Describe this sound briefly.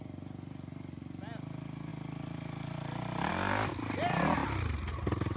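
Dirt bike engine running steadily and growing louder as it approaches.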